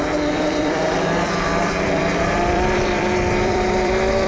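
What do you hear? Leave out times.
A 72-volt, 5000-watt electric pit bike's motor and drivetrain whining under way, the pitch climbing slowly and steadily as the bike gathers speed. Steady wind rumble on the handlebar-mounted camera runs under it.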